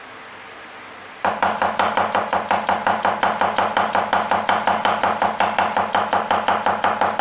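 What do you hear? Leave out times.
Chinese chef's knife slicing garlic cloves thinly on a wooden chopping block. First come a few scattered single knocks of the blade on the wood.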